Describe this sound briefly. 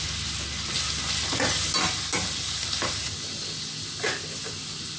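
Thinly sliced onions sizzling steadily in hot oil in a pan as they are sautéed until soft. They are stirred now and then, the utensil knocking and scraping against the pan in short clatters, mostly in the first two-thirds.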